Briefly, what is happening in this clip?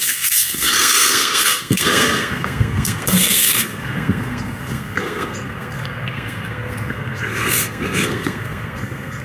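Short bursts of sniffing and heavy sighing breaths from a woman, separated by near silence.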